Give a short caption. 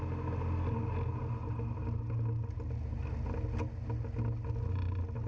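Massey Ferguson 1523 compact tractor's small diesel engine running steadily at working speed while slurry is scraped.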